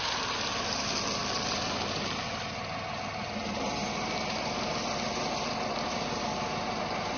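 New Holland tractor's diesel engine running steadily under load while driving a tractor-mounted hydraulic sugarcane harvester cutting standing cane.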